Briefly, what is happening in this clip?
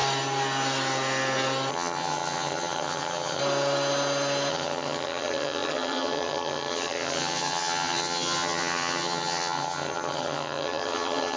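Benchtop jointer-planer combination machine running with a steady motor whine while a pine board is fed across the jointer cutterhead at a 1 mm cut.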